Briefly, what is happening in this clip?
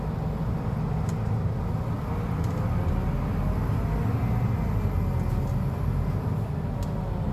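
Scania DC09 five-cylinder diesel of a city midibus running under way, heard from inside the passenger cabin as a steady low rumble. A whining tone rises and falls in pitch several times as the bus speeds up and slows.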